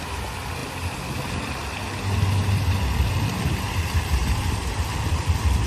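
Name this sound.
fountain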